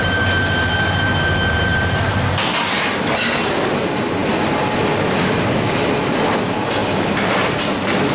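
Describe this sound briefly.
Automatic sheet metal air duct production line running: a continuous loud machine din.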